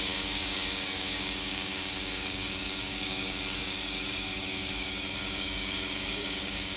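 A handheld 1000 W fiber laser welder with wire feed welding 3 mm stainless steel plate: a steady loud hiss with an even hum under it, cutting off with a click near the end as the weld stops.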